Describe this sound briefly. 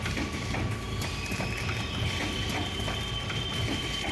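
Wet-wipe lid-applicator machine running at about 80 lids a minute, its two-suction-cup robot arm and conveyor making rapid, uneven mechanical clicking and clatter over a steady whine. Two louder knocks come early on, and a hiss comes and goes.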